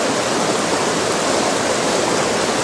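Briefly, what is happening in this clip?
Virgin River water rushing steadily over a rocky riverbed.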